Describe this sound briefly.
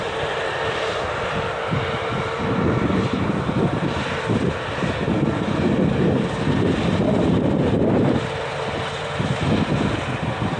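Claas combine harvester working the field: a steady engine hum with one held tone.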